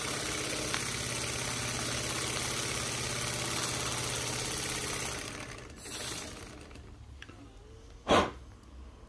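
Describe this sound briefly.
Wilesco model compound steam engine running on live steam: a fast soft clicking of the mechanism.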